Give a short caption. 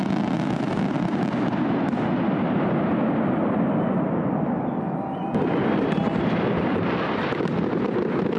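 Fireworks display: a dense, continuous barrage of shell bursts and crackling.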